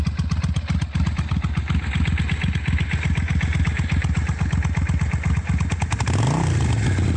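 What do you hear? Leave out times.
Suzuki VS800 Intruder V-twin idling through an aftermarket Jardine exhaust, with an even, loud exhaust beat.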